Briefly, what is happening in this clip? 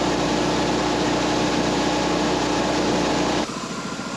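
Tractor and planter running while parked: a steady mechanical drone, a constant hum over an even rushing hiss.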